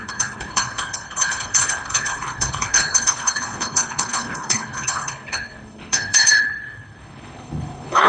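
Teaspoon stirring drinks in ceramic mugs, clinking rapidly against the sides with a ringing tone. About six seconds in comes a single louder clink, and near the end a short breathy noise.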